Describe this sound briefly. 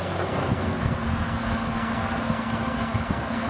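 Schlüter tractors' diesel engines working steadily under load, pulling soil cultivation implements through the field.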